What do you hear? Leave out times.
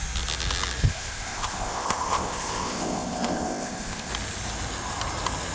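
Small RC crawler's electric motor and gearbox whirring as it drives through wet mud and shallow water, with tyres splashing and squelching and many small clicks.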